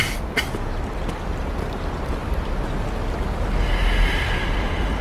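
Steady outdoor ambience by a river, with a low wind rumble. A few sharp footstep clicks of hard shoes on stone steps come in the first second. A higher, drawn-out sound comes in about four seconds in.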